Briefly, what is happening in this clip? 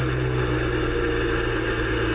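Ultralight aircraft engine running steadily at close range.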